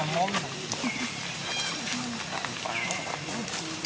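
People talking in the background, with a few short high-pitched calls from a baby long-tailed macaque.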